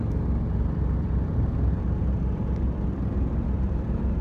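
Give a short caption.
A motor vehicle's engine running steadily: a deep, even sound that holds level, with no revving or passing.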